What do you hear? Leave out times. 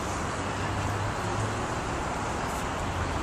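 Steady city street traffic noise, a continuous rumble of road vehicles, starting after a brief moment of silence.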